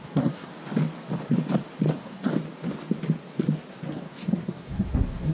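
Footsteps of people walking on a trail covered in light fresh snow, at a steady pace of about two to three steps a second, over a faint low steady hum.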